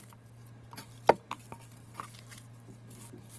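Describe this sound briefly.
Hands kneading glutinous rice flour dough in a metal mixing bowl: soft squishing with irregular sharp clicks and knocks against the bowl, over a steady low hum.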